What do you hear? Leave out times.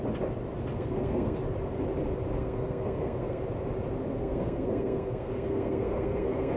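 Nankai 30000-series electric train running on mountain track, heard from inside the driver's cab.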